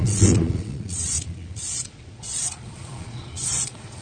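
Airbrush spraying black paint in about five short hissing bursts, each under half a second, with a longer pause before the last. It is running at around 20 psi air pressure.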